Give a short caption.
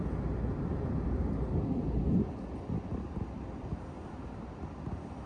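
Siemens-built MBTA Blue Line subway car rumbling along the rails, heard from inside the car as it pulls into a station.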